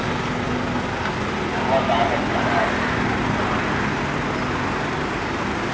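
Steady street background noise: a traffic hum with faint, indistinct voices.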